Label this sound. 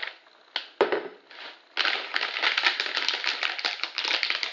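chip bag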